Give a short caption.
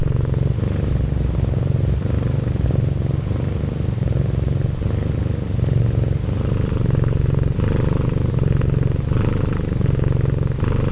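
Tabby domestic cat purring.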